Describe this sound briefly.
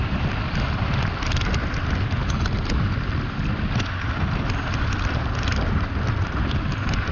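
Mountain bike riding over rough, rocky ground: tyres crunching on stones and the bike rattling with frequent sharp clicks, under a steady rumble of wind on the microphone.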